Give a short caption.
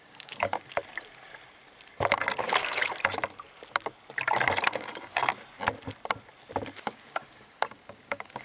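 Sea water sloshing and splashing over a waterproof camera bobbing at the surface.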